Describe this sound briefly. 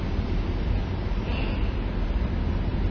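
Steady background noise with a low rumble and an even hiss, unbroken through the pause in speech.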